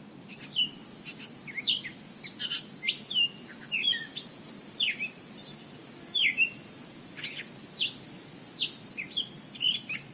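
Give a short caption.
Many birds chirping and calling in short, quick notes throughout, over a steady high-pitched insect drone.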